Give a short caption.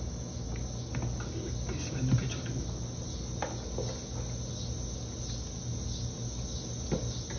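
Soft, scattered clicks and squelches of hands pressing marinated chicken pieces into an aluminium foil tray, over a steady low hum and a faint high whine.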